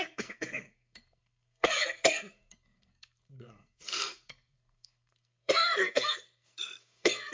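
A person coughing hard in about five separate bouts, with throat clearing between them.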